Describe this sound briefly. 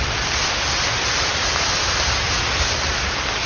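Steady, even hiss with a low rumble underneath, unchanging throughout, with no distinct events.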